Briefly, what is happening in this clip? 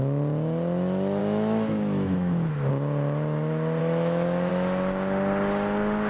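Subaru BRZ's flat-four engine accelerating away through the gears.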